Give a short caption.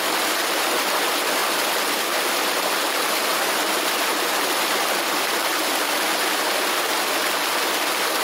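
Steady rush of water pouring from a channel in a wall and splashing into a stone reservoir tank.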